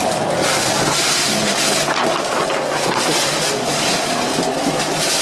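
A printed paper sheet rustling and crinkling as it is picked up and handled, in several short bursts with a few sharp crackles.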